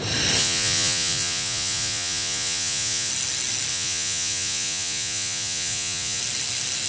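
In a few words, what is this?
laser welder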